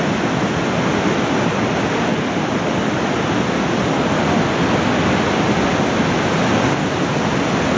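Steady, loud roar of rushing river water, cutting in just after the start.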